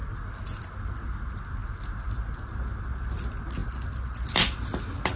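Small metal clicks and clinks of a silver-tone Brighton bracelet's toggle clasp and links being handled and fastened, with one sharper click near the end.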